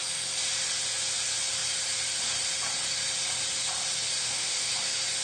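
Steam locomotive hissing steadily as it rolls slowly past, steam venting from beneath the engine, with a faint steady tone under the hiss.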